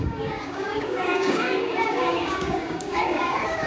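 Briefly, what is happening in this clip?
A room of young children chattering and calling out at once, many small voices overlapping with no one voice standing out.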